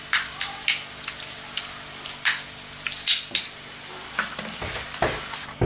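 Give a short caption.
Metal spoon mashing food in a small terracotta bowl, clicking and scraping against the clay in sharp, irregular knocks.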